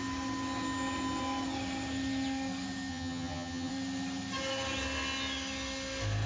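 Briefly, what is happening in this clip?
Spindle of a 6040 CNC router running, a steady electric whine.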